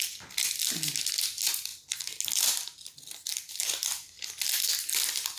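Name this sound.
candy wrapper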